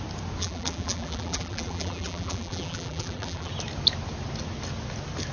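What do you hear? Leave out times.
Handling of a small single-serve plastic creamer cup over an enamel mug.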